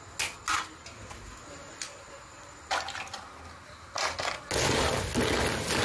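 Wet handling of crab shells: a few sharp clicks early, then louder wet crunching and scraping for about two seconds near the end that cuts off suddenly.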